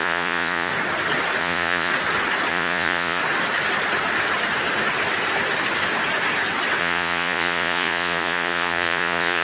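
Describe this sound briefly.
Steady rush of flowing water in a rocky stream bed, even and unbroken throughout.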